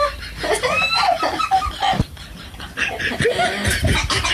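Women laughing and squealing.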